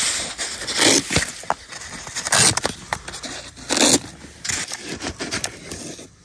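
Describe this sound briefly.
Scraping and crunching on snow and ice.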